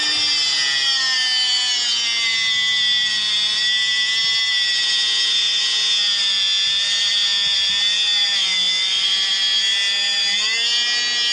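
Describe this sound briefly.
Small 3-inch angle grinder grinding the steel bayonet lug off an AR-15 barrel, a steady high whine with metal grinding.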